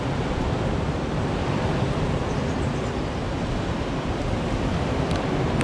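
Wind blowing over the microphone: a steady rushing noise, strongest in the low end, with a couple of faint ticks near the end.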